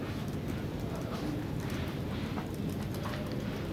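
Low room noise with scattered light clicks and taps during a pause in speech.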